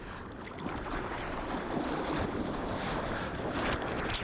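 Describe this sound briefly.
Seawater sloshing and rushing around a GoPro at water level in the surf, with wind on the microphone.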